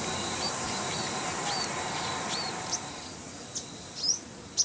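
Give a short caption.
Outdoor chorus of insects chirping with bird calls. Well into the clip the steady chorus drops away, a few sharp high bird chirps sound.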